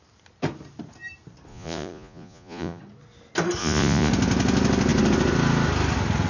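Columbia lawn tractor engine starting suddenly about three seconds in and running steadily with a fast, even beat, after a few clunks and knocks.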